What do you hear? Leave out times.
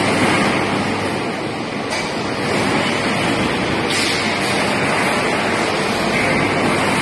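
Steady industrial noise of an electric overhead bridge crane (Diapem, 15-tonne) hoisting and travelling with a steel coil, with a few sharp knocks.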